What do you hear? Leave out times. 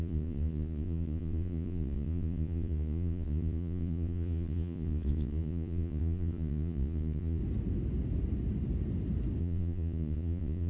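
Steady low rumble inside the cabin of an Airbus A320neo in flight, from its Pratt & Whitney PW1127G geared turbofan engines.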